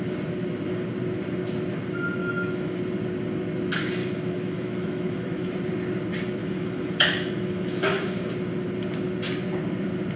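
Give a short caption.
A steady machine hum with one low held tone, broken by a few short sharp clicks and knocks.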